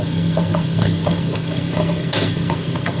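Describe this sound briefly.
A cooking utensil tapping and scraping against a pan as rice noodles are stir-fried.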